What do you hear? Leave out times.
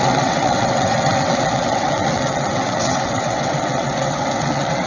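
Meter-gauge diesel locomotive engine running as it shunts past, a steady engine note with a held tone.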